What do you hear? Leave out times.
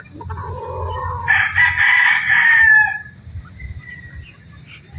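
Caged gamecock roosters crowing in turn.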